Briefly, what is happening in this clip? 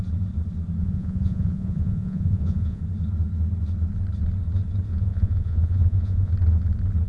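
Car driving on a snow-covered road, heard from inside the cabin: a steady low rumble of engine and tyre noise.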